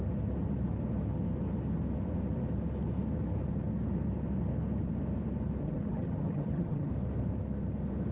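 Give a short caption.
Steady cabin noise of an Airbus A319 airliner in flight above the clouds: a loud, even drone of engines and airflow, with a faint steady whine running through it.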